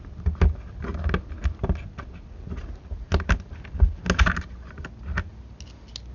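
Small metal screwdriver bits clicking and rattling against a plastic bit case as a larger Torx bit is picked out and swapped into the screwdriver: an uneven scatter of sharp clicks, the sharpest about four seconds in.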